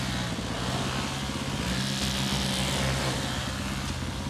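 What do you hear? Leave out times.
Polaris RZR side-by-side engines revving hard in repeated rising and falling runs as the machines power-slide through loose sand.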